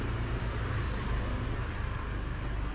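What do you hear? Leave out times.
Motorbike engine running steadily at low speed under a continuous low rumble of wind on the camera microphone.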